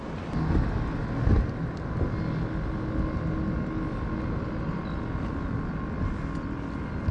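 An engine running steadily as a low drone with a few steady hum tones, with wind buffeting the microphone. A loud thump comes right at the start, with a couple of softer knocks in the next second or two.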